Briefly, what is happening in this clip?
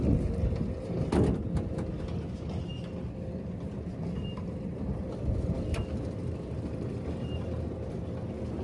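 An engine runs steadily.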